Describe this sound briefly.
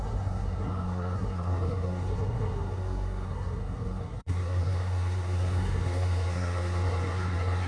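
An engine running steadily with a deep low hum.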